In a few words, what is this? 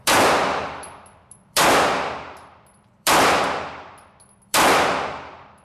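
pistol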